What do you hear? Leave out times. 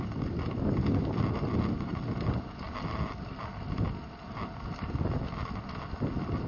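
Rumble of a bicycle riding over rough asphalt, heard through a handlebar-mounted GoPro Hero 2, with wind noise on the microphone swelling and easing. There are a few sharp knocks from bumps in the path.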